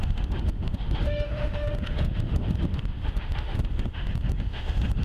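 Pm36-2 steam locomotive hauling its train of carriages away, a heavy low rumble of the train on the track. About one and a half seconds in, the engine's steam whistle sounds once for roughly a second and a half.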